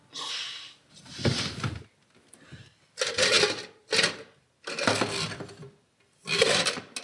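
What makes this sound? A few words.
handling noises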